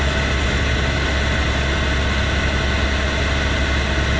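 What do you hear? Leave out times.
Helicopter cabin noise in flight.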